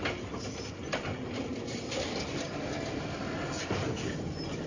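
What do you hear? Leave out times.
Side-loading garbage truck working its route: diesel engine and hydraulics running as the automated arm handles a wheeled cart, with clattering knocks.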